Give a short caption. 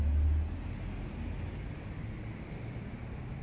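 Road traffic.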